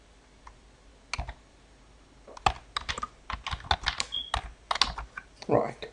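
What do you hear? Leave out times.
Typing on a computer keyboard.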